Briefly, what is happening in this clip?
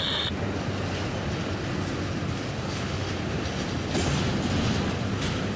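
Double-stack intermodal freight cars rolling past close by: the steady rumble and clatter of steel wheels on the rails.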